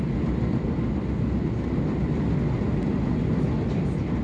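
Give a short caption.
Electric commuter train heard from on board as it pulls away: the traction motors whine, the whine rising in pitch as the train accelerates.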